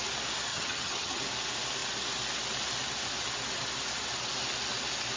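Sliced onions and vegetables sizzling on a hot electric grill plate: a steady, even hiss.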